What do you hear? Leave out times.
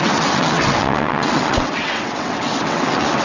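Alcohol-wetted scrub pad rubbed back and forth over the black ceramic frit border of a new windshield, a steady scrubbing on glass. It is the cleaning of grease and fingerprints off the frit so the urethane will adhere.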